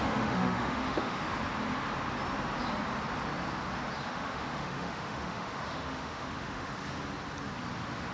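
Steady city traffic noise, an even hum that eases slightly through the middle, with a few faint high chirps.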